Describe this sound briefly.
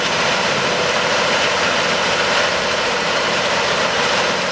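Large wood chipper running steadily: engine and chipping noise in one continuous, dense din.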